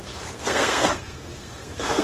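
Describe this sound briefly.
Canvas leader being pulled off a glued, taped longarm frame roller in rasping tugs: one long pull first.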